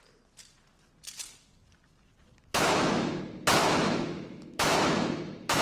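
Four gunshots fired in quick succession, about a second apart, each trailing off in a long echo.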